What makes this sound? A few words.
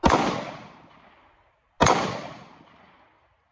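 pistol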